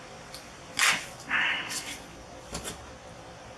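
A sharp tap about half a second in, from a paint-stirring stick being set down on the work table, followed by a short rustle and two lighter clicks near the end.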